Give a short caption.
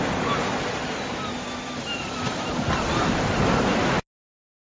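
Sea water rushing and splashing along a ship's hull, with wind on the microphone.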